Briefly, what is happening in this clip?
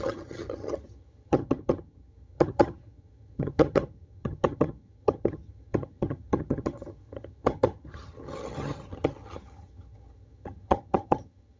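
Miniature plastic toy appliances and their packaging being handled and unboxed: many sharp knocks and taps of plastic pieces, mixed with crinkling of wrapping.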